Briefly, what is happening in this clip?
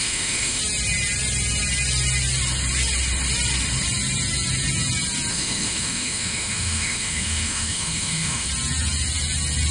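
Dartmoor Reel Pro V2 rear hub ratcheting. First come short bursts of pawl clicks as the wheel is turned by hand.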